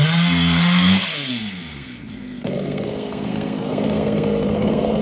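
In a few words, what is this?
chainsaw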